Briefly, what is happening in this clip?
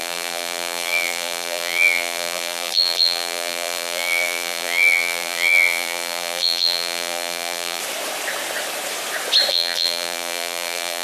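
Several birds chirping and calling at intervals over a steady wash of flowing water.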